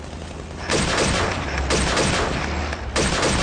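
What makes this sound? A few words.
airsoft gun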